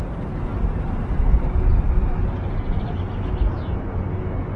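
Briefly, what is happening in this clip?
Outdoor city ambience.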